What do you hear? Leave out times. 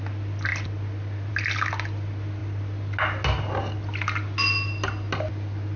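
A metal ladle scooping thin barley and soya liquid and pouring it into a plastic tub: a series of short, separate splashes and drips with light clinks, over a faint steady low hum.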